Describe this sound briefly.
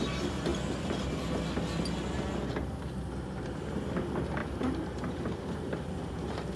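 Kobelco ED160 Bladerunner crawler excavator running, its diesel engine humming steadily under a dense metallic clatter of steel tracks and working parts as it moves and swings its boom and tiltrotator bucket, with a few sharp clanks along the way.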